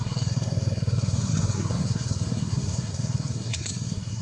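Steady low engine rumble, like a motor running nearby, with two brief high ticks about one and a half seconds in and near the end.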